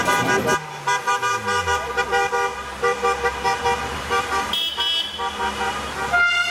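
Car horns honking in short, repeated toots, as celebrating drivers do, with a car engine running underneath.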